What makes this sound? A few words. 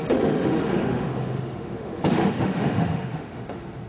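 fireworks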